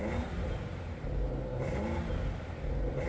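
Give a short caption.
BMW 760i's S68 4.4-litre twin-turbo V8 cold-started, heard from behind the exhaust tips.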